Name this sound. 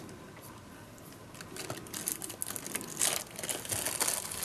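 plastic bag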